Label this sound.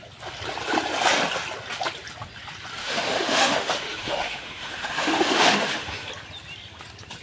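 water splashing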